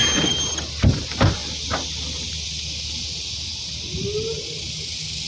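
Phone handling and two sharp door knocks about half a second in, as a door is opened onto the outside, then a steady high hiss of outdoor air. Near the end a faint short rising tone sounds as the outdoor tornado warning siren begins to wind up.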